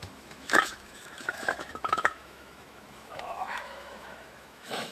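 Short cut log rounds knocked together and set down on a log stack: a few sharp wooden clacks about a second in and again around two seconds in, then a softer rustle and one more knock near the end.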